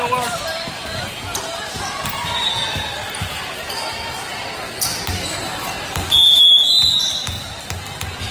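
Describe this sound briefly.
A volleyball rally in an echoing gym.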